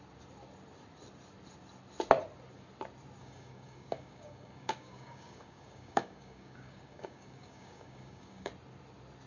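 Wooden rolling pin clacking against a wooden rolling board while dough is rolled out: about eight sharp, irregularly spaced knocks, the loudest a double knock about two seconds in.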